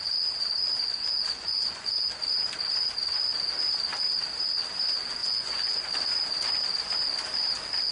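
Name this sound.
rain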